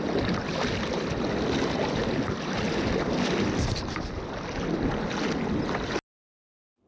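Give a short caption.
Water sloshing and splashing around legs wading through a shallow, stony river, with small clicks among the rush.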